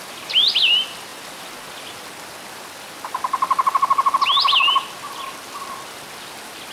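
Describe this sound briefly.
Forest ambience with wild bird calls.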